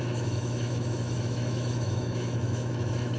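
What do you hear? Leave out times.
Motorboat's inboard engine running steadily under way, with the churning wake rushing and splashing behind the hull.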